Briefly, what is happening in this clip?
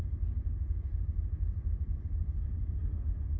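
Steady low rumble with a constant machinery hum: a ship's engine and machinery running, heard from the bridge while the ship is underway.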